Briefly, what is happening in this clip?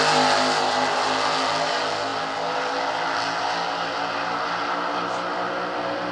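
Engines of two Super Stock drag cars at full throttle running down the drag strip. They give a steady engine note that slowly fades as the cars pull away.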